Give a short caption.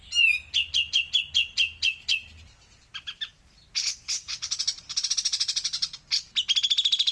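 Caged songbird singing in bouts of fast, rapidly repeated notes and trills, with a few harsher rattling bursts and short pauses between bouts.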